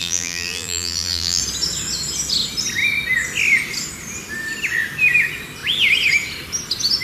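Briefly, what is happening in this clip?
Small birds chirping and twittering with quick, high calls in rapid runs, over a faint steady low hum.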